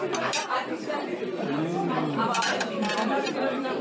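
Metal serving utensils clinking against stainless steel chafing pans amid a room full of people chatting. A few sharp clinks come near the start, and the loudest comes about two-thirds of the way through.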